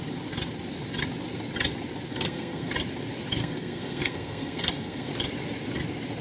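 Rice combine harvester running steadily in the field, its engine drone overlaid by a sharp, regular mechanical clack just under twice a second.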